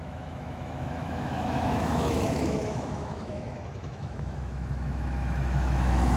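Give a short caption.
Coal haul dump trucks driving past on a narrow road, their diesel engines rumbling with tyre noise.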